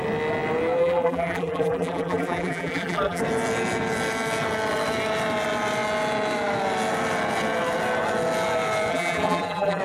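Outboard motors of several AX Runabout race boats running flat out, a steady high engine whine. Their pitch slowly rises and falls as the boats pass and turn.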